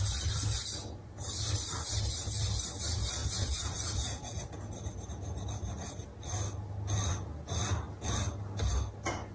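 A Santoku kitchen knife's edge is stroked dry across a 100-micron diamond resin sharpening stone, grinding the bevels back on after the edge was jointed flat. The faint, rasping scrapes come about four a second, with a short pause just over half a second in. In the second half they slow to separate strokes.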